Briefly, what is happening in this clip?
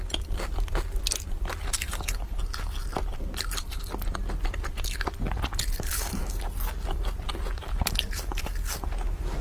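Close-miked biting and chewing of flaky baked pastry, with many small crackling crunches from its crisp layers.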